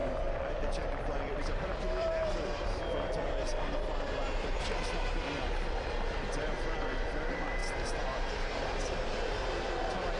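Ducati V21L electric race motorcycles riding slowly past, their motors giving a steady whine that wavers slightly in pitch.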